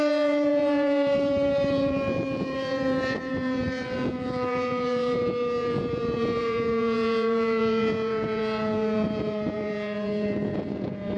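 Federal Signal Thunderbeam outdoor warning siren sounding a loud, sustained two-note tone that slides slowly and steadily down in pitch. Wind gusts buffet the microphone.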